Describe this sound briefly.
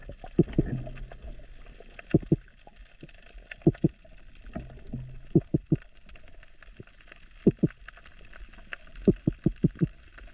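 Water gurgling and sloshing around the microphone, with scattered sharp clicks and knocks and a low steady hum underneath.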